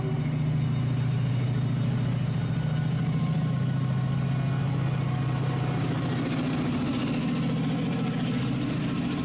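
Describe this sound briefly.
Class 68 diesel-electric locomotive's Caterpillar V16 engine running with a steady low drone.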